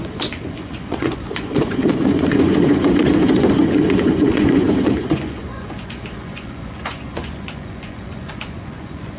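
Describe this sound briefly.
Large cat exercise wheel turning under a running cat.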